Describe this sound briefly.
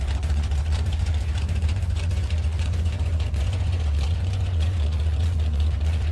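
Jet boat engine idling: a loud, deep, steady idle with an even pulsing.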